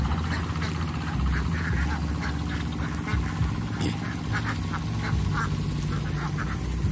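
A flock of laying ducks quacking, many short calls one after another, over a low steady hum.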